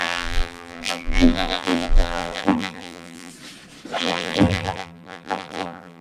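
Handling noise as a new water heater vent blower assembly is shifted and seated on top of the tank: rubbing and scraping with scattered knocks and clicks, the loudest knock about four and a half seconds in.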